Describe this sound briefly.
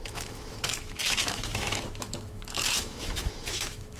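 A fork pressing crisscross marks into peanut butter cookie dough on a parchment-lined metal cookie sheet: irregular light clicks and taps as the tines strike the pan, with a few brief rustles of the parchment paper.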